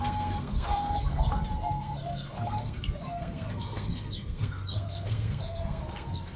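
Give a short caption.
Zebra doves cooing from their aviaries: repeated runs of short, quick coo notes, several birds overlapping.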